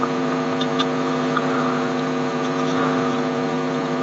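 Steady electrical hum with several evenly spaced tones, picked up on the recording, with a few faint short clicks.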